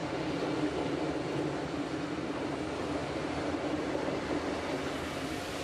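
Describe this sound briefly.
Rhaetian Railway Bernina-line electric railcar and its coaches passing close by: a steady rumble of wheels and running gear on the rails.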